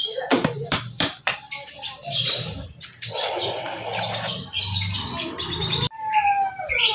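Small birds chirping, with a few sharp clicks about half a second in and rustling as a plastic-framed air filter element is handled.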